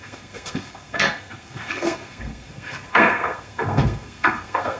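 Wooden knocks and bumps from handling a pine wardrobe and its door: several separate clunks, the loudest about three seconds in, followed by a dull thud.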